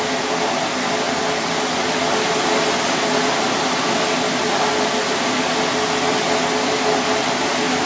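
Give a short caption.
Steady whirring hum of kitchen machinery, with a few low tones held throughout.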